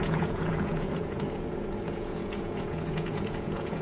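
A pot of mixed vegetables and chana dal simmering in water, with a steady bubbling hiss dotted with small pops, as a spatula stirs it. A steady low hum runs underneath.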